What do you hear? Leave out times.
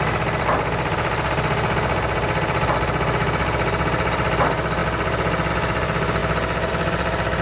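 Heavy-haulage truck's diesel engine running steadily at low revs.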